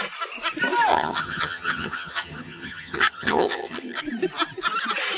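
Canned laughter: a dubbed-in laugh track of several people snickering and chuckling together.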